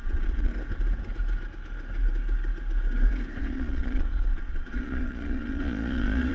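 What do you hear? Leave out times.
KTM dirt bike engine fitted with a SmartCarb carburettor, revving up and down over and over as the bike climbs rough single track. A low rumble runs underneath, with occasional sharp knocks as the bike bounces over rocks.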